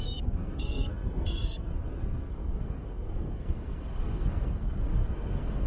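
Paragliding variometer app on a phone giving short climb beeps, about two a second, in the first two seconds and then falling silent: the pilot is in a patch of weak lift. Loud wind rush on the microphone in flight runs underneath.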